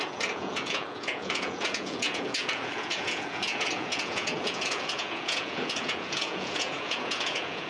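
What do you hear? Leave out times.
Farm tractor engine running steadily under way, with a constant rattling clatter of loose metal from the tractor's canopy frame and the load on it.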